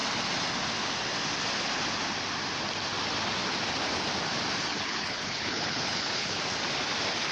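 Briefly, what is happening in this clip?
Small Baltic Sea waves breaking and washing up a sandy beach: a steady wash of surf that swells with each breaking wave.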